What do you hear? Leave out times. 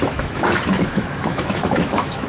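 Water lapping, with many small irregular splashes and light knocks.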